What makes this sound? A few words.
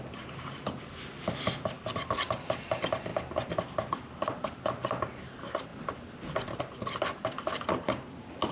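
paint stirring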